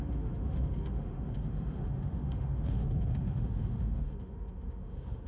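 Road and tyre noise inside the cabin of a Tesla Model 3 electric car driving on snow-covered pavement: a steady low rumble with no engine note, and a few faint light ticks.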